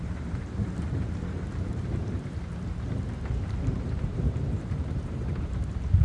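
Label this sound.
thunderstorm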